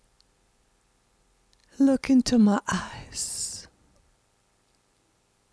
Speech > Conversation / Crowd
Heey, lookin' to my eyes
english, talk, meditation, speak, female, voice, vocal